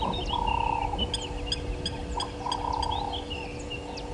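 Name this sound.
goose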